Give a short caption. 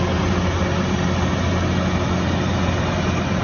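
Kubota combine harvester's engine running steadily, a constant low drone under a dense wash of machine noise.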